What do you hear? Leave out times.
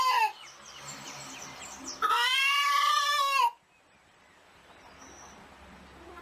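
Chicken calls.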